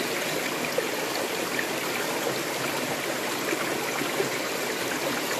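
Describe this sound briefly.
Shallow stream flowing over rocks: a steady water rush with no break.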